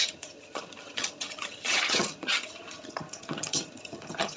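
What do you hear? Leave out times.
Tape and wrapping being peeled and torn off a lithium-ion battery pack by hand: irregular crinkling, tearing and clicking.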